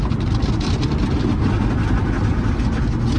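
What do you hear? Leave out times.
Peco tunnel car wash equipment working on the car, heard from inside the cabin.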